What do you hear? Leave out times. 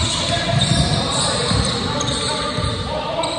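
Basketball game in an echoing sports hall: the ball bouncing repeatedly on the court while players call out to each other.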